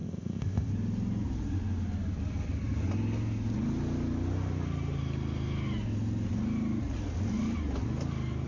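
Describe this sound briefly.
ATV engine running close by under way, its speed rising and falling with the throttle.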